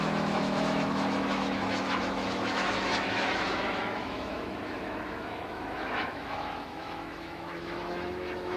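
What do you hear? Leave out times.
Propeller engine of a large radio-controlled Focke-Wulf Fw 190 model in flight.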